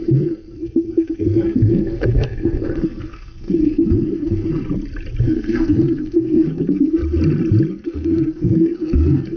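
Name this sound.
water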